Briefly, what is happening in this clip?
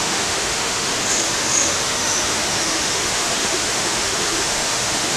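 Steady rush of a small waterfall cascading over rock slabs into a pool.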